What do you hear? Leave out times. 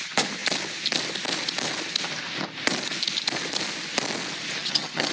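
Fireworks finale barrage: aerial shells launching and bursting in rapid succession, a near-continuous crackle packed with sharp bangs.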